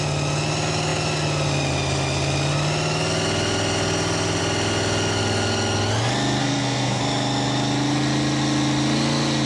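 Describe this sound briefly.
Supercharged 496 big-block V8 with a 6-71 blower, running a jet boat at speed. Its pitch falls and climbs several times as the throttle is eased off and opened again.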